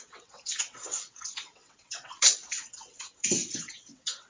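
Two people slurping and chewing chow mein noodles, wet slurps coming in quick irregular bursts, loudest about halfway through.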